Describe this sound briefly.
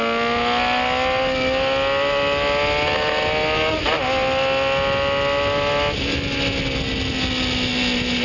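1965 Brabham BT15 historic Formula 3 car's 1-litre four-cylinder racing engine at high revs, heard onboard.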